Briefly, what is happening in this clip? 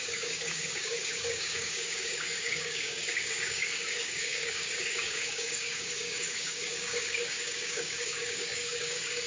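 Soft water splashes and drips as an Alexandrine parakeet dips its beak into a tub of water, with small scattered ticks over a steady background hiss and hum.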